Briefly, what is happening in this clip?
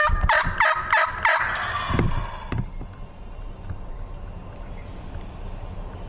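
Wild turkey calling: several runs of rapid yelps and cutting notes, some slurred into gobbles, from birds and hunters' calls answering each other.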